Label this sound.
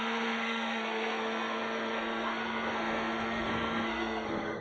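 RC boat motor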